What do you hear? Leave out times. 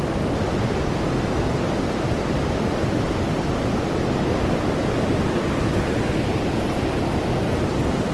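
Mountain stream water rushing steadily.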